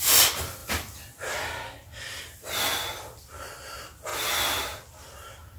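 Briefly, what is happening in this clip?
A man breathing hard from the exertion of burpees.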